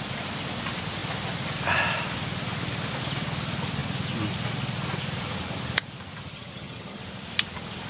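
Close-up eating sounds of a person biting into and chewing a slice of green lime dipped in chili salt: a wet slurp about one and a half seconds in, then sharp mouth clicks and smacks near the end. Under it runs a steady low hum that cuts off with a click about five and a half seconds in.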